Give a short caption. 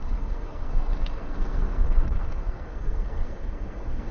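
Strong wind buffeting the microphone in a steady low rumble, over water moving in a shallow rock pool.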